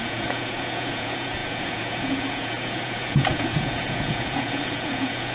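Steady hiss and low hum of background noise, with a light knock just after the start and a sharper thump about three seconds in.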